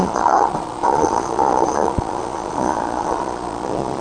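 A man's breathing close to the microphone, in soft irregular swells, with a single faint click about two seconds in.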